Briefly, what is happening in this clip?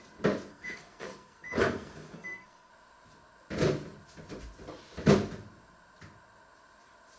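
Kitchen handling sounds.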